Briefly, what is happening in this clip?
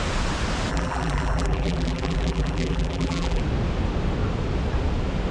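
Steady, loud rushing roar of a large waterfall, heavy muddy water pouring over a rock lip.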